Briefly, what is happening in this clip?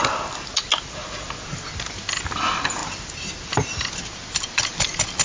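Knocks on a wooden chopping board.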